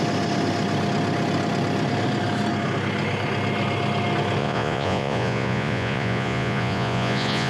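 TYM T1104 tractor's diesel engine running at a steady speed, heard from inside the cab, with a thin steady whine over it that stops near the end.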